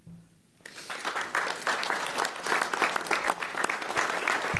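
Applause from a group of people clapping by hand, starting about a second in and continuing steadily.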